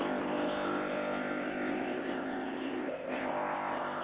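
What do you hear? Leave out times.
Racing motorcycle engines at full throttle, the note rising and falling as machines accelerate and pass. The sound changes abruptly several times.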